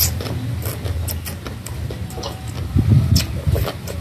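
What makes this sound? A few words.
eating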